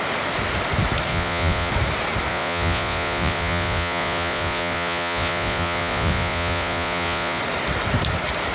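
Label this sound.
rain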